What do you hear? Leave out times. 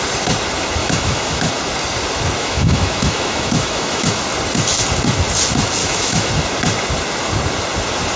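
A knife chopping into a young green coconut to open it.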